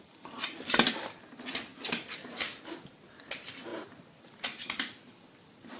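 A dog's claws scratching and scrabbling against a wooden wall panel in several short bursts as it paws at a fly.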